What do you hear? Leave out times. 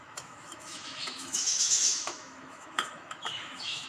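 Steel spoon scraping and clinking against steel bowls and plates as dry flour and ground spices are spooned and tipped into a bowl, with a few short scraping stretches and several sharp clinks.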